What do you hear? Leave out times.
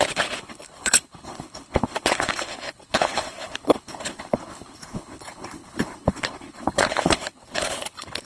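Hands kneading sticky shortcrust dough in a stainless steel bowl: irregular soft rustling and squishing, with scattered sharp knocks as the bowl is bumped now and then.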